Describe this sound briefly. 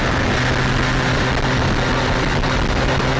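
BMW K1200R Sport's inline-four engine pulling at a steady mid-range cruise, heard from on the bike with heavy wind rush over the microphone.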